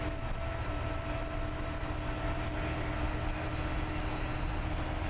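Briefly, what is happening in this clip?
VDL SB200 single-deck bus's diesel engine and driveline heard from inside the passenger saloon while under way.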